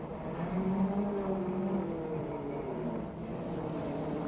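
Electric motors of Segway x2 off-road self-balancing scooters whining, the pitch rising and falling slowly with speed, over a low rumble.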